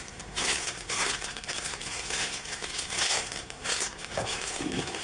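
Blind-box packaging being opened by hand: a wrapper crinkling and rustling in irregular bursts, loudest about three seconds in.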